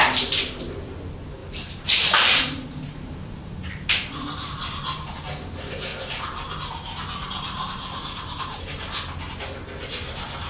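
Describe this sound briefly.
Manual toothbrush scrubbing against teeth in a steady back-and-forth rhythm.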